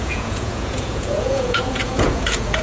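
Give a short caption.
A cleaver shaving the rind off a whole pineapple.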